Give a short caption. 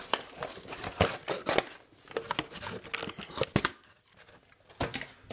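Cardboard toy box being torn open and the packaging crinkled and handled: irregular tearing, rustling and clicks as the plastic toy plane is worked free.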